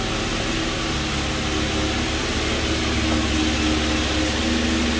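The 3.8-litre V6 engine of a 2013 Hyundai Genesis idling steadily, a low, even hum under a constant hiss.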